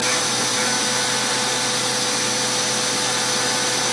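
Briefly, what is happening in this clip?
CNC milling machine's spindle and end mill cutting an aluminium rifle lower receiver under flood coolant: a steady whine with coolant spray hissing.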